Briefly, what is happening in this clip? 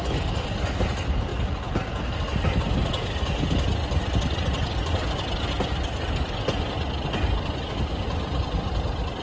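Passenger train in motion, heard from an open carriage window.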